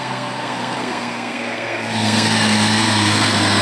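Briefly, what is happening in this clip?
Diesel dump truck loaded with oil palm fruit bunches, its engine running steadily.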